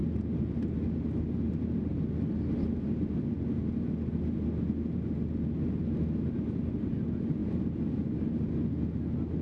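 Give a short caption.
Steady cabin noise of a Boeing 737-800 climbing after takeoff, heard from a window seat: its CFM56-7B turbofans running at climb power, a constant deep rush with a steady low hum.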